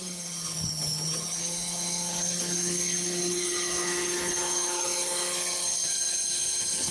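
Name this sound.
washing machine motor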